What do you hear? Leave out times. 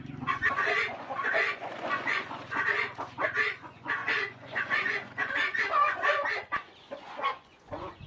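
A flock of chickens clucking and calling over and over.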